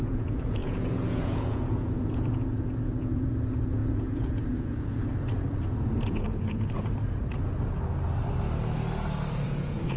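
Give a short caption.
Car engine running at low city speed with tyre and road noise.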